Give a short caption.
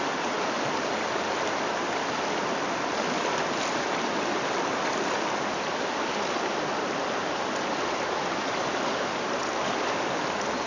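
Swollen, fast-flowing muddy river rushing steadily, with a few brief splashes.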